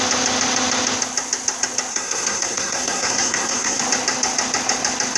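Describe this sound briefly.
Volvo engine idling with a loud, rapid, evenly spaced knock from the bottom end. It was run with no oil after an oil change, and the knock is taken for ruined connecting-rod bearings, with the engine a write-off.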